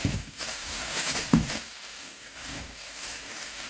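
Clear plastic packaging rustling and crinkling as it is lifted out of a cardboard box, with a few low bumps from the handling.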